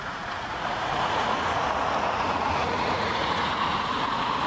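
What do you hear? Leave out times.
A road vehicle passing by.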